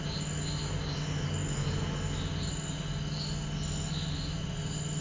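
Crickets chirping in the background: a short high chirp repeating about once a second, with quicker, softer chirps beneath it, over a steady low hum.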